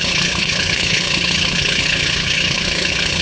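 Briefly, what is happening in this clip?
Outrigger boat's engine running steadily at cruising speed, loud and unchanging.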